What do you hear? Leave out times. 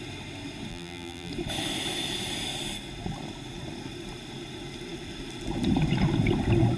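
Scuba diver breathing through a regulator, heard underwater.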